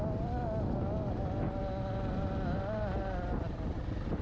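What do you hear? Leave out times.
Wind buffeting a helmet-mounted microphone over a motorcycle's running engine while riding.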